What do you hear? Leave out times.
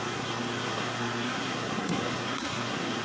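Softball bat hitting pitched balls in batting practice.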